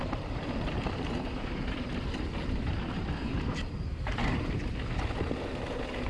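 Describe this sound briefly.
Mountain bike rolling fast down a loose, rocky dirt trail: a steady rush of wind and tyre noise on the action camera's microphone, with scattered knocks and rattles from the bike over the rough ground.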